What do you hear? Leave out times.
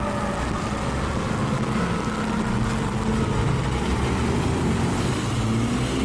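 1996 KME fire engine pulling away on a wet road: its diesel engine runs under load with a steady hiss of tyre spray.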